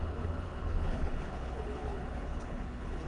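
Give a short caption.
Irisbus Iveco Citelis 18 articulated bus engine idling with a steady low rumble while the bus stands still.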